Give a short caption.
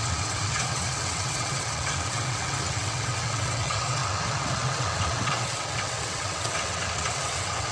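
A New Holland combine harvester runs steadily as it works through cut rice stalks, a constant engine drone.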